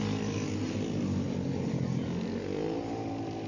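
A passing road vehicle's engine running with a steady drone, its pitch rising about two and a half seconds in.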